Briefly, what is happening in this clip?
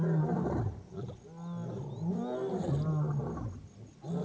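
A lion pride roaring together in chorus: several lions' loud roars overlap in about four waves. It is a territorial chorus that warns other lions away from the pride.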